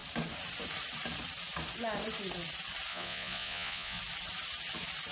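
Sliced onions sizzling in hot oil in a non-stick wok while a wooden spatula stirs them; the sizzle gets louder about half a second in, then holds steady.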